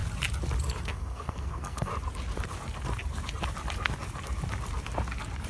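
A dog panting steadily as it walks on a leash, with scattered short clicks and steps.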